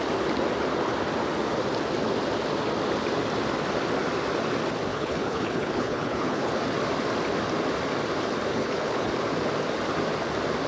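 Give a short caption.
Steady rush of creek water, from water spilling over a low concrete step into the pool.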